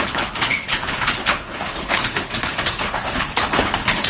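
Hailstorm: hailstones pelting down in a dense, irregular clatter of sharp ticks and taps over a steady hiss.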